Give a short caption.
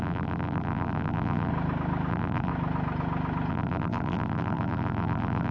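Farm tractor's diesel engine running steadily as the tractor creeps along towing a hay trailer and side-mounted bale loader, with two faint ticks along the way.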